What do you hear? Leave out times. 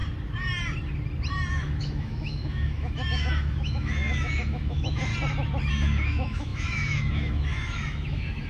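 A flock of Australian wood ducks calling.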